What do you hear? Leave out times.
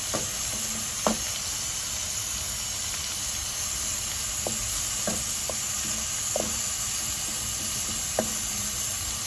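Grated ginger, garlic and green chillies sizzling steadily in hot ghee, stirred with a wooden spatula, with occasional light clicks.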